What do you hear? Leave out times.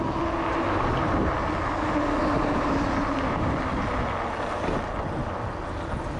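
Steady road noise of riding an electric fat-tire bike on a city street.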